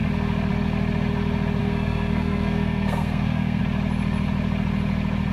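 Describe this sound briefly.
Kubota BX23S compact tractor's three-cylinder diesel engine running steadily.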